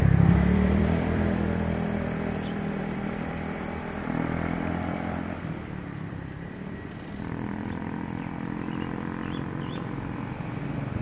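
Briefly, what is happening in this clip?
KAI KT-1 Woongbi's single PT6A turboprop running as the trainer taxis, a steady propeller drone with a pitched hum.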